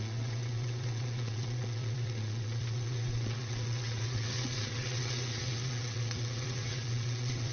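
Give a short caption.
Diced onions sizzling steadily as they sauté in an Instant Pot's stainless inner pot, stirred with a silicone spatula, over a steady low hum.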